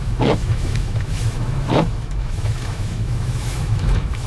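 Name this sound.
car interior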